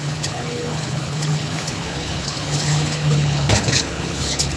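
Soaked rice being scraped by hand from a steel bowl into a pot of boiling water, over a steady low hum, with a few light clicks and one sharp metal knock a little after three and a half seconds in.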